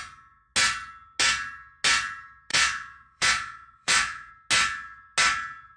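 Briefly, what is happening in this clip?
Hammer blows on the steel of a notched chassis subframe section, each strike ringing. First come a few slow, spaced blows.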